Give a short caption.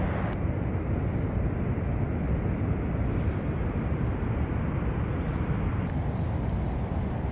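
Small birds chirping at dawn, short high calls repeated in runs, over a steady rushing background noise. The background shifts abruptly several times.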